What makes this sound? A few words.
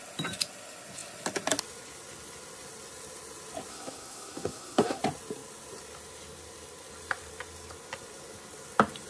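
frying pan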